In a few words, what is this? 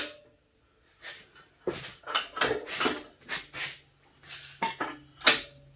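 lift arm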